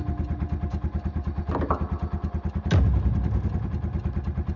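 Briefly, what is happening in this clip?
Yamaha TW200's single-cylinder four-stroke engine idling steadily in a rapid, even beat of exhaust pulses.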